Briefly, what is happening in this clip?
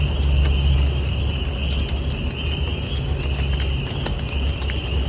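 Night insects, crickets, trilling steadily in a high band, with a faint scattered patter.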